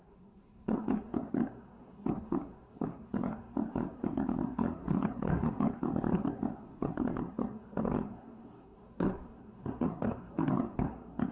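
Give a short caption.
Aerial fireworks display.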